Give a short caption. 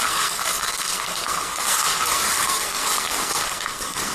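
Cellophane and paper wrapping rustling and crinkling as a wrapped bouquet is handled and turned.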